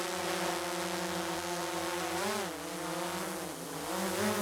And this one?
drone DJI
DJI quadrotore drone flying with variations around the microphone.
Recorded with Schoeps MS, reduced to LR stereo
recorded on Sounddevice 633
France, 2021
DJI, drone, field-recording